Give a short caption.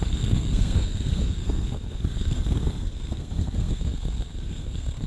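Strong gusty wind buffeting the microphone: a loud low rumble that swells and eases with the gusts.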